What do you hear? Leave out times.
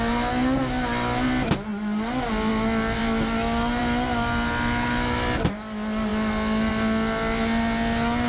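Renault Clio Williams rally car's four-cylinder engine heard from inside the cabin, revving hard at stage pace, its note rising and falling as the car accelerates and slows. The note breaks off briefly several times at gear changes.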